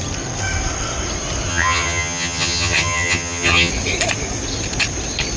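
A child hopping on one foot in flip-flops on an asphalt road: scattered sharp slaps and taps, the loudest about three seconds in, over a low steady rumble.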